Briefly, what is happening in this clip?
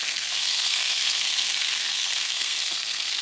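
Meatballs frying in bubbling oil in a nonstick skillet, with a steady sizzle. A wooden spatula turns them onto their sides, making a few light scrapes and taps.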